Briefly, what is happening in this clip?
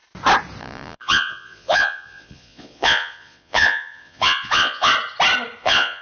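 Yorkshire terrier barking in short, spaced barks.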